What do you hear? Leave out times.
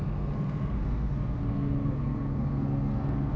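VW Golf 7 GTI TCR's turbocharged 2.0-litre four-cylinder engine heard from inside the cabin. It revs up again and again, dropping back in pitch at each shift or lift-off.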